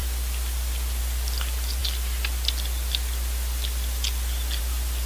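A person chewing instant ramen and rice close to the microphone: scattered wet mouth clicks and smacks starting about one and a half seconds in, over a steady low hum.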